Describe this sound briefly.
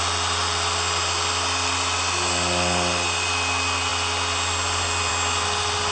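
Electric machine polisher running steadily on car paint, its motor hum changing pitch slightly a few times.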